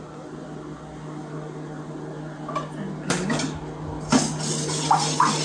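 Metal whisk scraping and clinking against a stainless steel mixing bowl, stirring warm cream into chocolate. It starts about three seconds in, with a sharp knock just past four seconds and short ringing pings after. Before that there is only a low steady hum.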